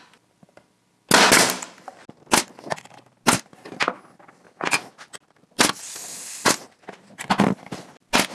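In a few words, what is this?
nail gun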